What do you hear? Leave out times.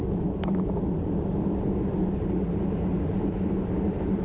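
Steady wind and road rumble on a bike-mounted action camera during a road-bike climb.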